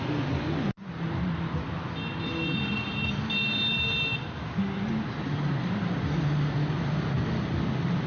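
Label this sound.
motorbike traffic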